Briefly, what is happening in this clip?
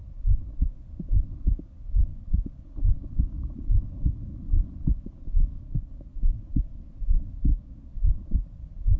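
A person's heartbeat, recorded close up: a steady, regular run of low thumping beats.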